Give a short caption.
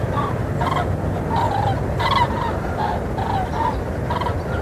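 A flock of common cranes calling in flight overhead.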